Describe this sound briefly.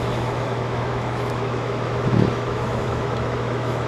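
Steady low workshop hum.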